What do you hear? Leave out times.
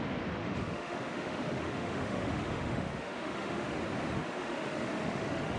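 Large ocean waves breaking and surf washing, with wind noise on the microphone.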